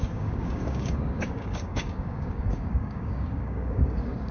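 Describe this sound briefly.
Steady low outdoor background rumble.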